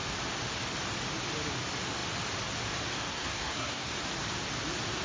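Waterfall pouring steadily down a rock face: an even, loud rush of falling water that does not let up, with faint voices under it.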